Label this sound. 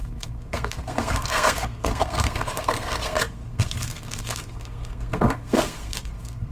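card pack wrapper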